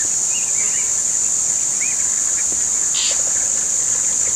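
Steady high-pitched insect buzzing, with scattered short bird chirps over it and a brief rustle about three seconds in.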